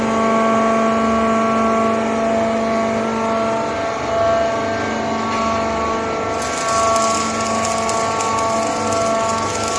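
Steady hum of machinery in a factory hall, several constant tones over a low rumble, with a high hiss joining about six seconds in.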